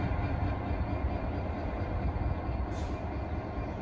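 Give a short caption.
Class 66 diesel freight locomotive and its train of wagons pulling away, the engine and rolling wagons running steadily and fading gradually as the train recedes.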